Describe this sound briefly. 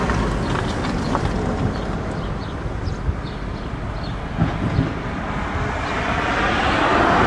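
Road traffic: cars passing by one after another on a street, each one swelling up and fading away, with three or four passes.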